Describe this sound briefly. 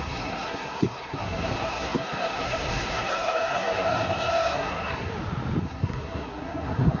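Brushless electric motor of a 41-inch RC racing boat (SSS 3674, 2075 kV, on 6S) whining at speed.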